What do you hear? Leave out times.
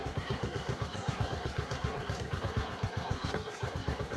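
A small engine running at a steady, rapid chug.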